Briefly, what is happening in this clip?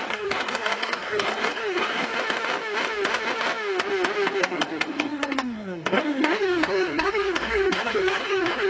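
BMW superbike's inline-four engine held against the rev limiter, the pitch bouncing rapidly up and down at the cutoff. Several times the throttle eases.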